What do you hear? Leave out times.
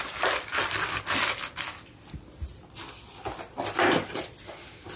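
Paper play money, cards and plastic bags of game pieces rustling and crinkling as they are handled and packed into a game box, in several bursts with quieter gaps between.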